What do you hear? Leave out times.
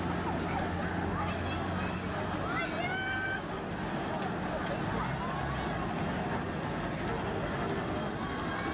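Vintage WWII military vehicles such as Willys jeeps running past at low speed, a low engine rumble under crowd voices.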